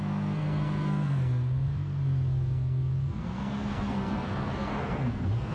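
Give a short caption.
Boat motor running hard under way, its pitch stepping and gliding up and down as the throttle is worked.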